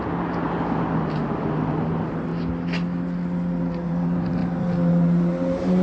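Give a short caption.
Kawasaki Ninja sport motorcycle engine approaching at a steady note that grows louder and climbs slowly in pitch.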